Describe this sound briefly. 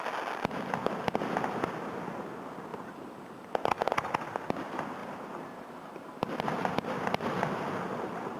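Aerial fireworks display heard from about a quarter mile away: repeated bangs of shells bursting, with stretches of dense crackling.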